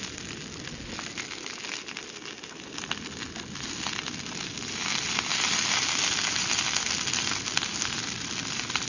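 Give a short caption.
Shrimp sizzling and crackling in a hot iron pan over a camping gas stove.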